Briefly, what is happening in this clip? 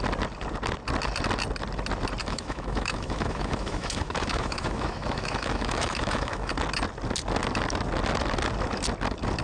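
Mountain bike rattling and knocking over a rough dirt singletrack, with many sharp clicks, and wind buffeting the handlebar-mounted camera's microphone as a constant rumble.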